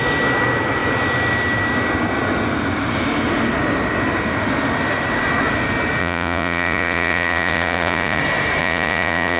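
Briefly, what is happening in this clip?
Boeing 767-300's Rolls-Royce RB211 turbofans at takeoff power: a loud jet roar with a thin steady whine, swelling as the airliner rolls down the runway and climbs away.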